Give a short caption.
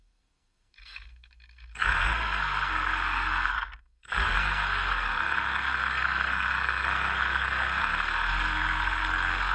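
Homemade RC boat's motor running steadily.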